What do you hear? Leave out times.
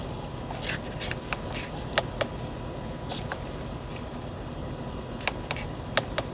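Steering-wheel menu buttons of a 2022 Honda Passport TrailSport clicking as they are pressed, in single clicks and quick runs of several, scattered throughout over a faint steady hum.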